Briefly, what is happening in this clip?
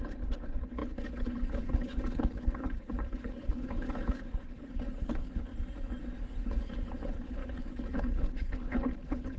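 Trek Roscoe 8 hardtail mountain bike riding a dirt trail: tyres rumbling, frequent knocks and rattles over bumps, and a steady buzz from the rear freehub.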